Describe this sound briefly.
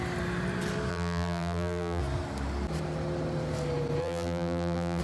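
A motor vehicle's engine running nearby: a steady low rumble with hum tones that hold.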